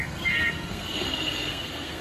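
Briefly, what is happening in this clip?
JCB backhoe loader's diesel engine running steadily as the machine moves through mud.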